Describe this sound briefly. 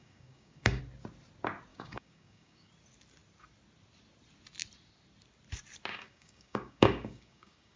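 Wire cutters snipping through a power adapter's cable and working its insulation off: a series of sharp snips and clicks.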